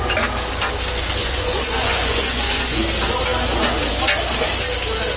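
Diced chicken sizzling steadily on a hot flat steel griddle, while two metal spatulas scrape across the plate and toss the pieces, with short scrapes and clinks.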